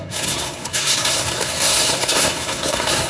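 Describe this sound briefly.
Chestnuts tumbling and being moved about on a sheet of aluminium foil on a baking tray.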